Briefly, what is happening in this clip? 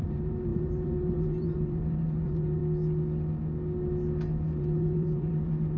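Steady drone inside the cabin of an Airbus A319 on the ground.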